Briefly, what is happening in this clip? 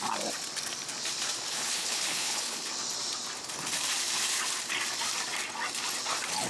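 Puppies play-fighting.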